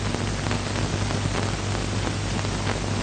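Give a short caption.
Steady rain-like hiss with a low hum underneath and a few faint ticks.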